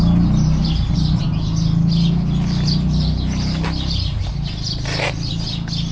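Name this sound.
birds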